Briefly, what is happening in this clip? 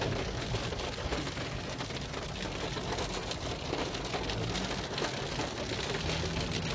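Heavy rain falling on a car's roof and windshield, heard from inside the car's cabin as it drives.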